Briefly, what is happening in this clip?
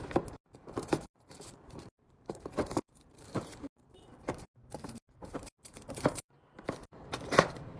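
Plastic food tubs and small juice cartons being set down and slid into clear plastic fridge bins, making a run of light clacks, taps and scrapes.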